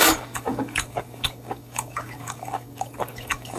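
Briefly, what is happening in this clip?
Close-miked chewing of boiled white whelk (백고동) meat.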